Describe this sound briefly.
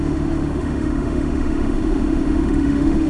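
Yamaha TW200's single-cylinder four-stroke engine running steadily at cruising speed, its pitch held level while the bike rolls along.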